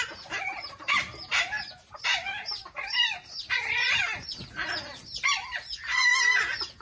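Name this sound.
chicken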